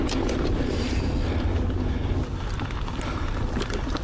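Wind buffeting a GoPro's microphone during a mountain bike ride, over the steady rumble of the tyres rolling on a dirt trail. A few sharp clicks and rattles from the bike come through.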